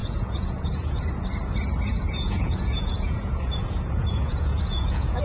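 A bird repeating a short, high chirp over and over, about two to three times a second, over a steady low outdoor rumble.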